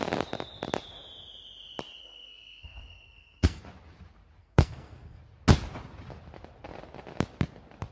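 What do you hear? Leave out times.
Fireworks going off: irregular sharp bangs with crackling between them, and three long whistles falling in pitch.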